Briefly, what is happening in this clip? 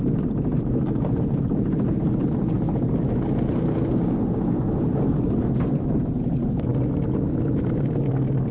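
Steady, loud rumble of a summer luge cart rolling down its track at speed.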